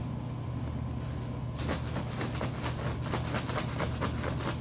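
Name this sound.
paper in bag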